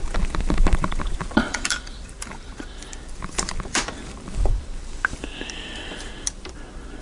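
Hands working the small parts of a disassembled Damned Designs Djinn folding knife: rubbing and handling noise, then a run of small clicks, with sharp clicks about one and a half and three and a half seconds in.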